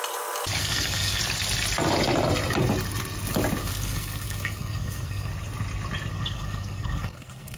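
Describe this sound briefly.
Chicken pieces sizzling as they fry in hot oil in a nonstick pan, with metal tongs clicking and scraping as the pieces are turned.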